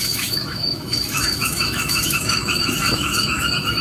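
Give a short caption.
Pond ambience from a nature documentary played through TV speakers.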